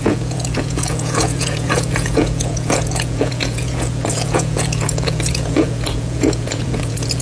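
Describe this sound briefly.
Close-miked chewing and biting of a wet, brown-coated bar of chalk, with frequent crisp crunches and clicks over a steady low hum.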